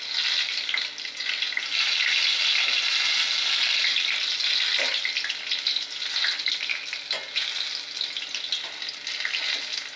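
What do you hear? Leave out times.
Stuffed chapati pieces deep-frying in hot oil in a steel kadai, a steady sizzle that swells and eases repeatedly as a wire skimmer spoon moves them about, with a couple of light taps.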